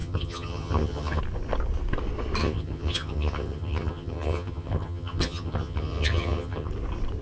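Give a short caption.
Chewing and biting of rotisserie chicken, with short clicks and crunches.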